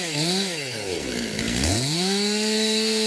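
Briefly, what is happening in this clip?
STIHL MS 261 C-M two-stroke chainsaw revved over and over with the bar out of the wood. The throttle is squeezed to a steady high-pitched whine and let off again many times in quick succession.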